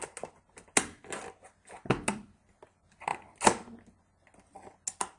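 Thin plastic 2-liter soda bottle crackling and crinkling as it is gripped and cut around with scissors. Irregular sharp crackles and snips, the loudest about half a second in, about two seconds in and near three and a half seconds in.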